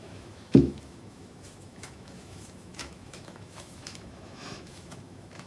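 Handling noise at a cake-spinner paint setup: one sharp thump about half a second in, then a few faint clicks and taps as the turntable and paint bottle are handled.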